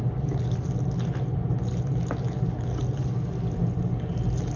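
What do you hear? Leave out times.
Sauce-coated noodles squishing softly as a wooden fork stirs and lifts them.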